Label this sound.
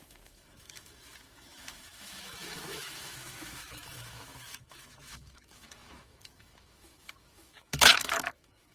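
firework rocket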